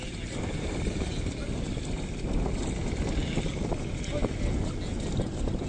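Wind rumbling on the microphone, with faint scattered splashes from a pair of oxen dragging a plough through flooded paddy mud.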